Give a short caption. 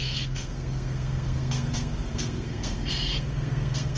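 Caged long-tailed shrike calling.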